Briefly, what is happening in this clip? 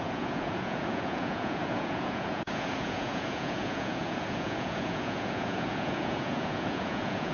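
Steady rushing of ocean surf.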